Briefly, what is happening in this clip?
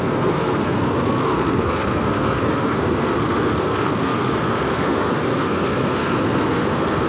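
Steady rushing noise of a motorbike ride at road speed: wind over the microphone mixed with the bike's engine and tyre noise, with a faint wavering hum.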